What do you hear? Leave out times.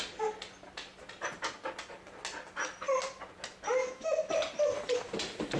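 Japanese Akita dog whining in short, high, squeaky whimpers.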